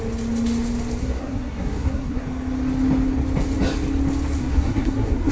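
JNR 201 series electric train with chopper control, heard from inside the car as it picks up speed. A motor whine rises slowly in pitch over a steady low rumble, with scattered clicks from the wheels on the track.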